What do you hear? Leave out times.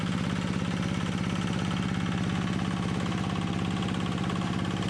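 Yanmar single-cylinder diesel engine of a two-wheel hand tractor running steadily under load while plowing a flooded rice paddy.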